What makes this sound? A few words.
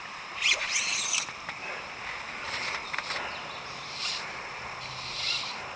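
fly line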